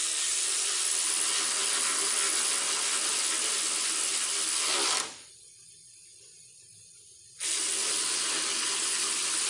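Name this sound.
power ratchet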